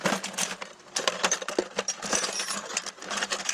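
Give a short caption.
Hand rummaging through a plastic bucket of loose metal hardware and tools.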